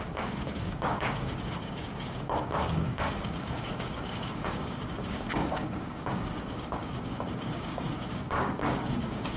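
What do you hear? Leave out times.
Chalk writing on a chalkboard.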